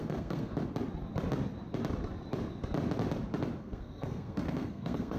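Aerial firework shells launching and bursting in a rapid, continuous barrage: a dense run of sharp bangs, several a second.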